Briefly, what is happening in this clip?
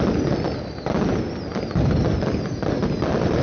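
Mascletà firecracker barrage: a rapid, continuous rattle of sharp bangs.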